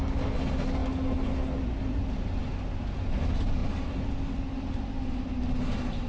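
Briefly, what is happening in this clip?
Inside an Alexander Dennis Enviro200 bus under way: a steady engine and drivetrain drone.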